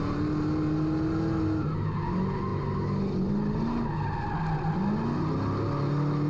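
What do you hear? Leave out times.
Fox-body Mustang drifting: the engine revs rise and fall again and again as the throttle is worked through the slides, over the steady noise of the rear tyres skidding on the asphalt.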